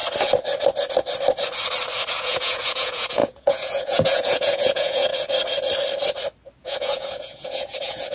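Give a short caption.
White paper cups rubbed and scraped against each other in quick back-and-forth strokes, a dry scratchy rubbing broken by a few short pauses. A few sharper taps stand out.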